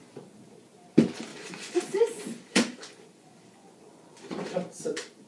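Handling of wrapped presents and toy boxes: a sharp knock, then rustling, then a second knock, with short wordless voice sounds in between.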